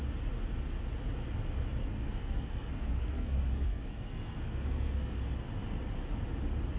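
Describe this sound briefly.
A car's steady road noise heard from inside the cabin: a low rumble of tyres and engine at cruising speed, with faint hiss on top.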